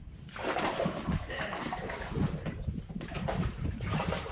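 Hooked sheepshead splashing and thrashing at the water's surface while being reeled in, starting about half a second in and coming and going.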